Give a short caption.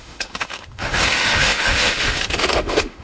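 Crunching, scraping noise of footsteps through snow.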